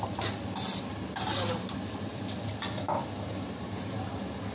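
Perforated steel skimmer stirring fusilli pasta and vegetables in a metal kadai, scraping against the pan several times, over a steady low hum.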